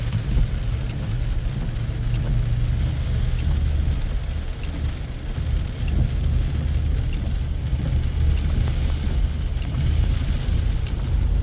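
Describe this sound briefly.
Rain falling on a car's windshield and roof, heard from inside the cabin, over a steady low rumble of the engine and tyres on a wet road.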